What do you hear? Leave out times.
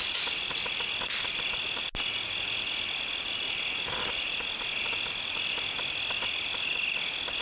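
Night insect chorus of crickets.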